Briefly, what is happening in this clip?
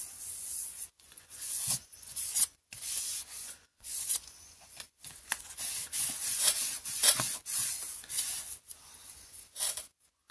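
Paper being handled by hand: crinkling, rustling and rubbing in irregular bursts.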